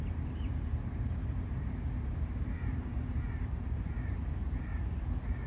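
Steady low drone of a diesel-electric locomotive's engine running. From about halfway in, a bird calls about six times in a row, short arched chirps a little over half a second apart.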